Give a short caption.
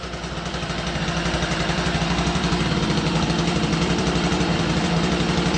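Stihl FS45 string trimmer's small two-stroke engine revving high.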